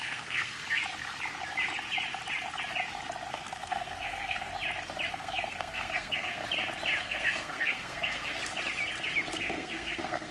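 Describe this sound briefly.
Water pouring and splashing from a fountain spout into a small garden pond, its sound changing abruptly several times.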